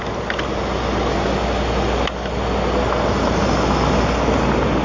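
Steady low rumble of distant vehicles, with one sharp click about two seconds in.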